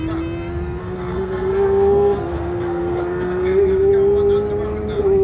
Brands Hatch Circuits Ltd, Brands Hatch Road, Fawkham, Longfield, United Kingdom - World Superbikes 2000 ... Superpole (cont) ...
World Superbikes 2000 ... Superpole (contd) ... one point stereo mic to minidisk ...